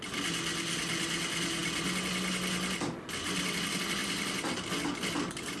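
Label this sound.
sewing machine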